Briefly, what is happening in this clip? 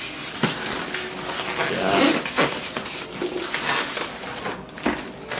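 Styrofoam packing blocks and a clear plastic bag rubbing and crinkling as a sewing machine is worked out of its packing. A few light handling clicks come first.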